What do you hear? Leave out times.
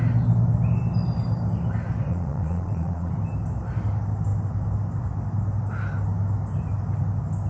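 Outdoor ambience: birds calling and chirping over a steady hiss of insects.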